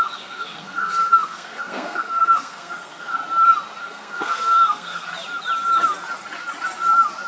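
A bird calls over and over, a short note that drops at its end, repeated evenly about every two-thirds of a second. A giant panda chews a bamboo shoot, with a louder crunch about two seconds in and another about four and a half seconds in.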